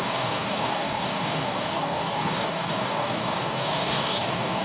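Steady, unchanging rushing hiss from a constant background source such as a running fan or appliance.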